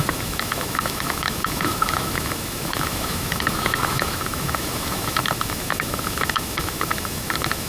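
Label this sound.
rain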